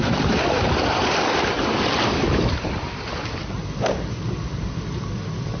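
Wind buffeting the microphone over surf, which drops away about two and a half seconds in to a quieter steady background, with a single sharp click about three and a half seconds in.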